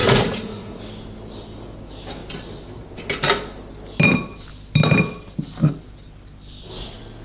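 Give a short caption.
Breakfast kitchen sounds.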